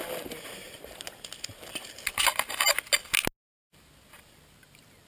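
Close handling noise from a fishing rod and pliers being gripped and moved through scrub: rustling and scraping with a cluster of sharp clicks about two to three seconds in. It cuts off abruptly, and after that only a faint low background remains.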